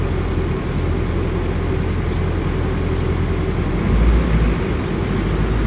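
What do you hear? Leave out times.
Farm machinery engine running steadily at a low hum.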